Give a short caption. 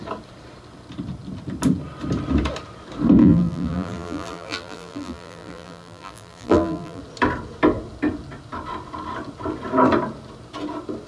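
Handling knocks, clunks and clicks of a replacement furnace inducer motor being brought up and set against the furnace's sheet-metal housing.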